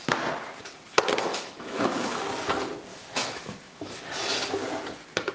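Things being handled and set down on a workbench: a run of knocks, scrapes and rustling, with a sharp knock about a second in.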